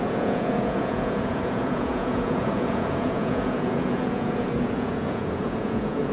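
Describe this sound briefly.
A BMW E30 325i's 2.5-litre straight-six pulling steadily under load, heard from inside the cabin over road and wind noise.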